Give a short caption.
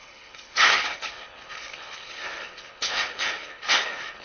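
Irregular knocks, clicks and scraping from a chimney inspection camera and its cable rubbing and bumping against the corrugated walls of a flue liner as it is lowered.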